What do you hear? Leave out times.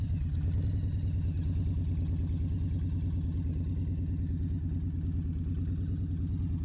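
Big Dog Bulldog trike's air-cooled V-twin engine started.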